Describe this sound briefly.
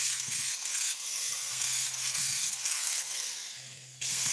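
Electric angle grinder cutting into tire rubber, with a harsh, gritty grinding noise. It runs in three long spells.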